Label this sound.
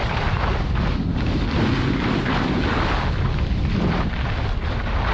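skiing wind noise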